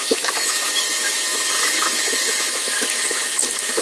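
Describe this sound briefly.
Soldering iron working solder joints on a circuit board: faint crackling of heated solder and flux.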